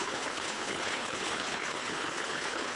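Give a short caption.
Heavy rain pouring onto a wet street and pavement, a dense steady hiss.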